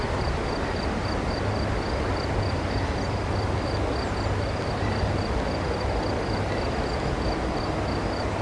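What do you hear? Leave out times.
Rumble of a passenger train fading slowly into the distance, while an insect chirps high and fast in an even, unbroken pulse.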